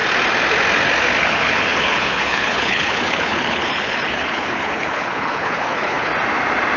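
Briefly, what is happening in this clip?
Tatra T6A5 tram running on street track, with wheel and motor noise over a steady street background and people talking nearby.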